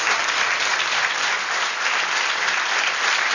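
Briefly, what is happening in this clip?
Studio audience applauding, starting suddenly and going on steadily.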